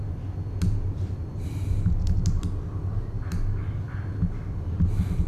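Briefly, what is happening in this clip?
A handful of irregular clicks from a computer mouse and keyboard during brush work in image editing, over a steady low hum.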